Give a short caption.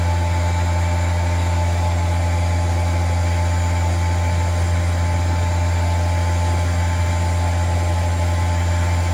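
Carpet and upholstery extractor running steadily: a vacuum motor's hiss and whine over a strong low hum.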